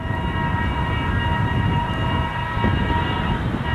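Indian Railways WDM-3A ALCo diesel locomotive sounding a long multi-tone horn blast that stops near the end, over the low rumble of its diesel engine working hard to accelerate a heavy 21-coach Rajdhani Express.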